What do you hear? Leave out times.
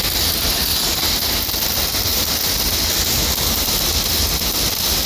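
Shielded metal arc (stick) welding on a carbon-steel pipe joint: the electrode arc crackles and hisses steadily, with a low hum underneath.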